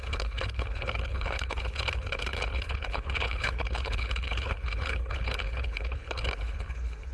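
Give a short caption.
A race car running on a dirt track, heard from inside its stripped cockpit: loud, steady engine and drivetrain noise over a heavy low rumble, with frequent short knocks and rattles.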